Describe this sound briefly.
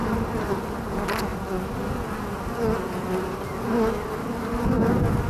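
Honeybees buzzing at a hive entrance: a steady hum of many wings, with single bees swelling loud as they fly close past.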